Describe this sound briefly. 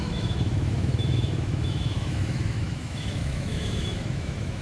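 Steady road traffic of motorbikes and cars going by on a busy city street.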